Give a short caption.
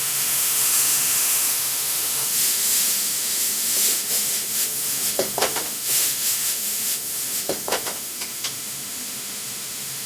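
Liver, bean sprouts and vegetables sizzling as they are stir-fried in a wok over a gas burner.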